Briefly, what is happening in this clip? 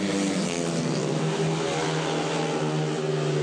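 Several speedway bikes' 500cc single-cylinder methanol engines racing round the track together, a loud, continuous engine note that rises and falls a little in pitch.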